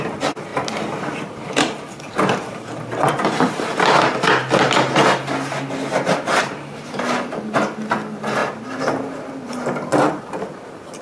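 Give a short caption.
Irregular knocks and clatters of HO gauge model locomotives being picked up, handled and set down on a wooden table.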